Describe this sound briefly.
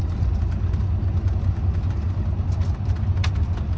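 Steady low rumble of engine and road noise inside the cabin of a moving bus.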